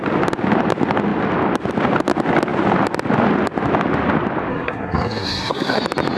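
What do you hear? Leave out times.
Large fireworks display: a dense, continuous barrage of bangs and crackling shells.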